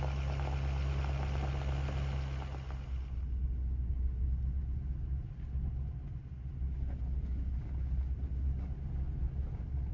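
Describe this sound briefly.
Lifted Ford dually pickup driving on a snow-covered gravel road: a steady low engine drone with tyre and road noise.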